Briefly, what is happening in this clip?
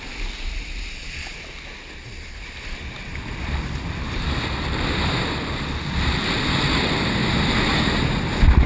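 Water rushing and spraying under a wakeboard towed by a cable, heard from a camera on the rider.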